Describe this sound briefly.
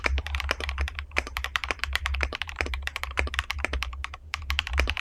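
Fast continuous typing on a Gray Studio Think 6.5 v2 gasket-mount mechanical keyboard with Panghu Giant v6 switches on an FR4 plate, an aluminium top and polycarbonate bottom case, only PCB foam, and C64 keycaps.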